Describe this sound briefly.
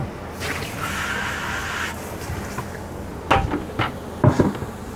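Plastic buckets being rinsed in a sink: stretches of running water and rubbing against the bucket walls, with a few sharp knocks of the buckets against the sink.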